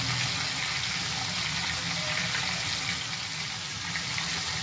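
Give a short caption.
Fish pieces shallow-frying in oil on a tawa griddle, sizzling steadily.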